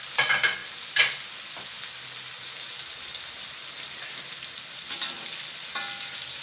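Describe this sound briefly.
Chillies, shallots, garlic, tomato and belacan shrimp paste sizzling steadily as they fry in oil in a metal wok. A metal spatula scrapes and knocks against the wok as it is stirred, with a few louder knocks now and then.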